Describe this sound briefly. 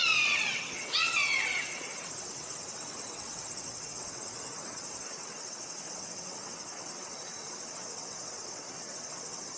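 Red-shouldered hawk calling in series of loud screams, each falling in pitch.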